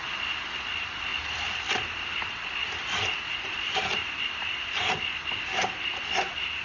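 Bent carving gouge hollowing a wooden spoon's bowl: about seven short scraping cuts, roughly one a second, over a faint steady high whine.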